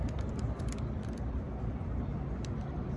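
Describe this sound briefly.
Steady low outdoor rumble.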